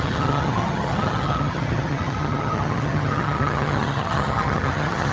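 A construction machine's reversing alarm beeping steadily about once a second, over the steady low drone of heavy engines and passing road traffic.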